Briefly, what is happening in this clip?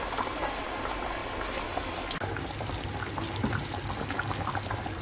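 Thick pepper-and-broth sauce with meatballs bubbling at a hard boil in a pan.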